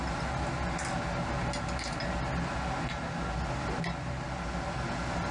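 Light clicks and clinks of a glass separatory funnel being handled and stoppered, a few sharp taps with the loudest, slightly ringing one about three and a half seconds in, over a steady hum of lab ventilation.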